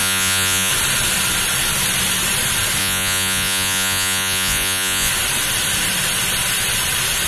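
Oil extractor hissing steadily as it draws the last engine oil out of the sump through a thin suction hose.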